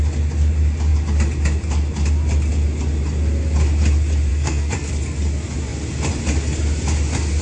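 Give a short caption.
Alsthom diesel-electric locomotive hauling an express train into the station.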